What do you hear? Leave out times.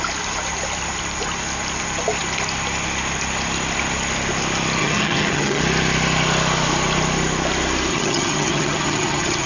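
Motorcycles passing by.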